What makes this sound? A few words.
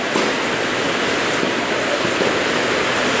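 tennis ball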